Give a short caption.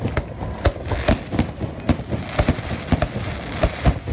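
Aerial fireworks bursting: many sharp bangs in quick, irregular succession over a continuous low din.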